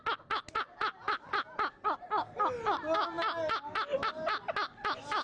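Two men laughing hard and uncontrollably: a long run of quick ha-ha bursts, about five a second, with their voices overlapping in the middle.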